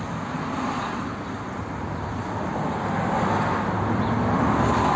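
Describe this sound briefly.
Long rolling rumble of thunder from an approaching storm.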